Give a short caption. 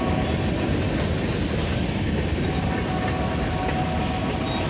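Slow-moving freight train cars rolling past with a steady rumble of steel wheels on rail.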